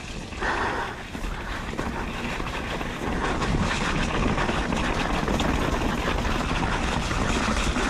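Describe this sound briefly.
Mountain bike riding a rough trail: wind rushing over the microphone.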